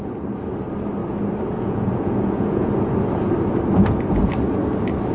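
Tesla Model S front suspension heard through a microphone on the lower shock absorber mount while driving: a steady rumble of road and tyre noise, with a few faint knocks about three and a half to four and a half seconds in. The lower shock mount is judged not to be where the front-axle rattle comes from.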